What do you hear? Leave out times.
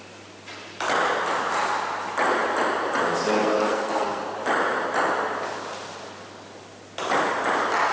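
Table tennis rally: the ball clicks sharply off the paddles and the Tibhar Smash 28 table in quick succession, each hit ringing on in the echo of a sports hall.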